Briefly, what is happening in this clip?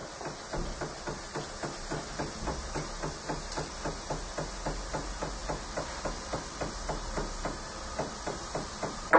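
Jura GIGA XJ9 bean-to-cup coffee machine frothing milk into a glass for a latte macchiato: a fast, even mechanical pulsing over a hiss.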